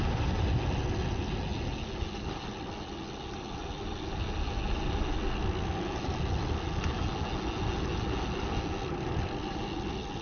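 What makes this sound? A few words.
bicycle descent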